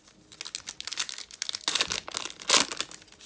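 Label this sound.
card pack wrapper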